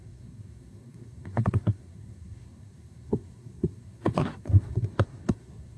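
Light, sharp clicks and taps: a quick run of about five just under one and a half seconds in, then scattered single ones and a short cluster over the next few seconds.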